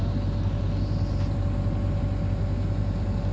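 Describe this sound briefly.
Hitachi ZX210 excavator's diesel engine running at a steady low idle.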